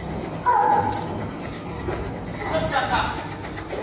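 Coloured pencil scratching and rubbing on paper as an outline drawing is shaded in. Two short voice sounds cut in, the louder about a second in and a fainter one about three seconds in.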